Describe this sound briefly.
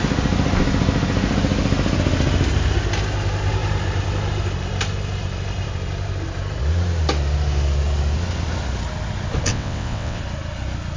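A motor vehicle's engine going past.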